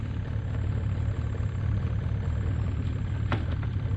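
Small boat engine idling with a steady low hum. A single sharp knock comes about three and a half seconds in.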